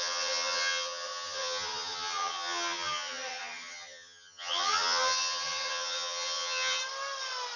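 Electric hand planer shaving a wooden plank: its motor runs at speed with a high whine, then winds down with a slowly falling pitch. It starts again about four and a half seconds in and winds down once more near the end.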